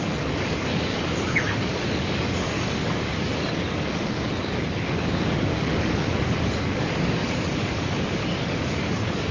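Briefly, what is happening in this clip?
Waterfall and river rapids rushing steadily. A bird chirps briefly a few times.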